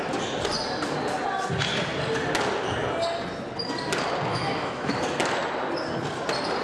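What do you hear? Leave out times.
Squash rally.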